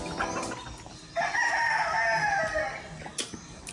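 Rooster crowing: one crow trails off at the start, and a second long crow begins about one and a half seconds in. A sharp click comes near the end.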